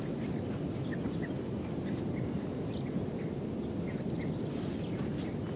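Outdoor canyon ambience: a steady low rushing noise, with scattered faint bird chirps and a brief, fast, high rattle about four seconds in.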